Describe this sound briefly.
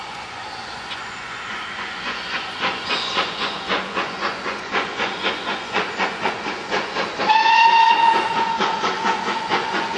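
GWR Manor-class 4-6-0 steam locomotive 7812 Erlestoke Manor pulling away with a train: its exhaust beats grow louder and quicker as it approaches.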